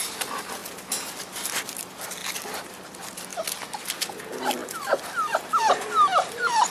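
Five-week-old Boerboel puppies whining: a quick run of about eight short, high whines that slide up and down in pitch, starting about two-thirds of the way in.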